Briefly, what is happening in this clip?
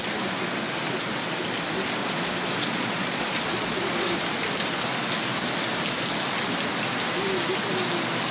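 Steady rain pouring down onto a flooded street and pavement, a constant even hiss with scattered sharp drip and splash ticks.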